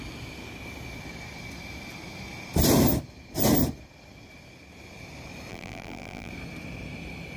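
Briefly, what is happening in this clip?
Two short, loud blasts from a hot air balloon's propane burner, one right after the other, as the balloon climbs. A steady faint hiss and some talk sit underneath.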